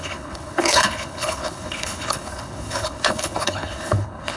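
Scattered clicks and knocks of an opened all-in-one Mac's metal chassis and loose internal parts being handled and tilted, with one sharper knock about a second in and a small cluster of clicks around three seconds in.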